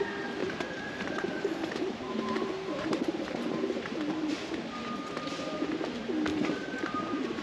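Domestic pigeons cooing over and over, low stepped calls, with a few higher thin single-note calls of other birds.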